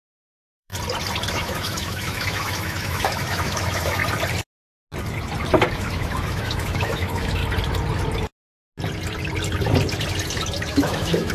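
Old automatic transmission fluid pouring in a steady splashing stream from a Toyota's transmission drain into a drain pan. The pouring is broken twice by brief silences, and there is a single knock in the middle.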